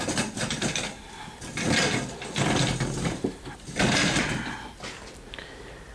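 Metal parts of a manual screen-printing press being handled, with sliding and scraping four times in the first five seconds, as the press is worked to flash-cure the white print.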